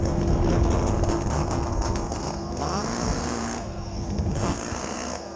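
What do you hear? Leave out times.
Petrol chainsaw idling and being revved repeatedly, its pitch rising and falling with each blip of the throttle.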